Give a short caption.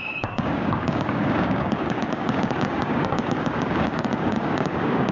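Fireworks display.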